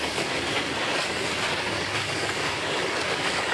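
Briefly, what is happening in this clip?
Freight cars of a mixed freight train (tank cars, boxcars and covered hoppers) rolling past on steel rails: a steady, unbroken rolling noise of wheels on track with faint repeated clicks.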